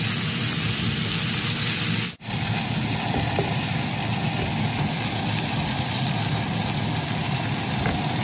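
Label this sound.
frying pan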